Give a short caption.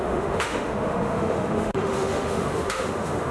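Steady roar of a commercial kitchen: gas burners on the range and an extraction fan running.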